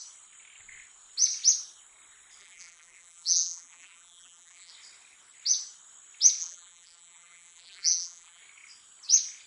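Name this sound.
birds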